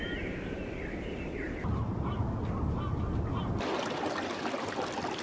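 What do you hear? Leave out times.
A few separate whistled bird calls.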